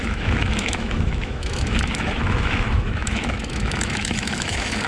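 Mountain bike coasting downhill on a gravel road at about 20 km/h: wind rumbling on the microphone, with tyre crunch and small rattles and clicks from the bike.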